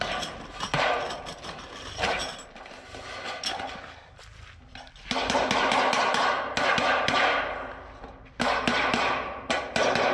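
Irregular hammer blows and metallic knocks while sheet-metal rain gutters and their clamps are fitted, with louder spells of rattling clatter from about halfway on.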